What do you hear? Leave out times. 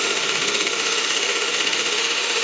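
Metal lathe running steadily, a whine made of several steady tones as the chuck spins.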